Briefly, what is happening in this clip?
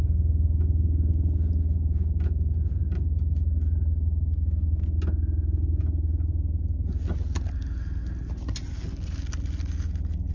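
Flare nut on a copper LP gas line being threaded by hand onto an old steel gas pipe fitting: light metal scrapes and scattered small clicks.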